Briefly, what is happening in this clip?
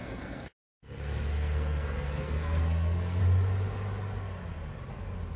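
Police SUVs driving off.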